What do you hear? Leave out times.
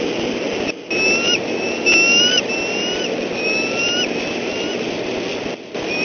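Bald eagle pair calling.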